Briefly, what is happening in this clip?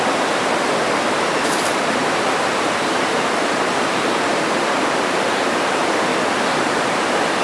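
Steady rush of water pouring over a river dam, an even hiss-like noise that does not change.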